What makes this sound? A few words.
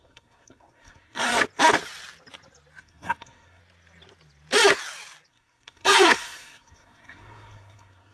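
electric drill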